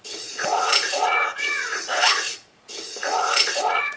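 Recorded lemur calls playing back: runs of pitched, wailing notes, with a short break about two and a half seconds in before the calls resume.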